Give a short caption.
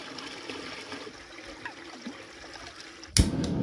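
A shallow stream trickling over stones.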